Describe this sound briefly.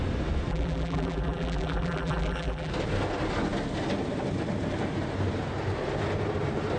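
Water jets and spinning brushes of an automatic car wash working over a car, heard from inside the cabin: a steady, loud rumble and hiss.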